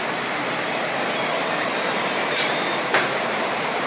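Steady fan-like whir of a laser engraving station and its surroundings, with two short clicks a little past halfway, about half a second apart.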